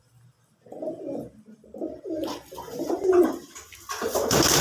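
Domestic pigeons cooing: a run of low, rolling coos from about half a second in. Near the end a loud burst of rustling noise covers them.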